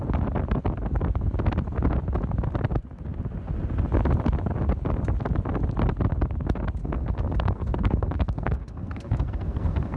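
Wind buffeting the microphone at a moving van's side window, over the low rumble of the van driving a rough dirt road, with frequent knocks and rattles from the bumps. The noise drops briefly about two and a half seconds in.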